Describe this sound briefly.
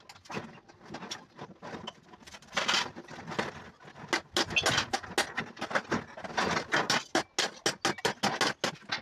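Household items being handled and sorted beside a plastic rice sack.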